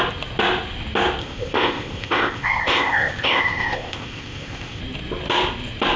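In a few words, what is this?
gourd carving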